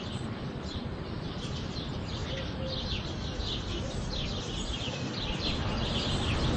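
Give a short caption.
Many small birds chirping over a steady background hiss of outdoor ambience.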